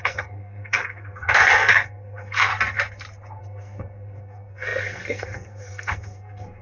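Hands in plastic gloves kneading a fine bulgur çiğ köfte mixture with ice cubes in a tray: irregular crunching, squishing and scraping strokes, the loudest about one and a half and two and a half seconds in. This is the long kneading that softens the bulgur until the mixture binds.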